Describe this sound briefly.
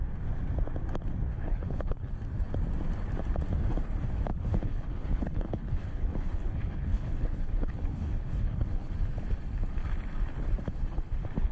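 Wind buffeting the microphone of a mountain bike rider's camera, over the rumble of knobby tyres rolling on a dirt road and a constant patter of small knocks and rattles from the bike bouncing over the bumps.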